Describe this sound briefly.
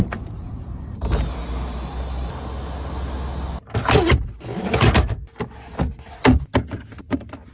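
Doors and electric fittings of an Audi limousine: a string of sharp clicks and thuds from handles, latches and doors shutting.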